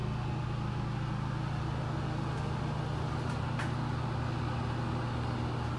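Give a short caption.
Steady low machine hum with a constant pitch, like a running fan or appliance motor.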